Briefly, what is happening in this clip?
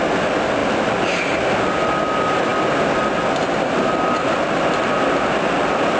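O-M vertical turret lathe running under power: the table turning with a large ring on it while the side head traverses, giving a steady mechanical drive noise.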